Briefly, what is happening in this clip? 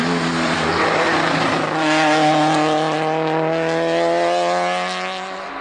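Several touring race cars' engines at full throttle climbing a hill, one after another. The engine note rises and drops sharply again and again as the cars shift up through the gears.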